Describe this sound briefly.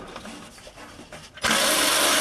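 Tools clinking and scraping on metal around the oil pan and pickup tube bolts.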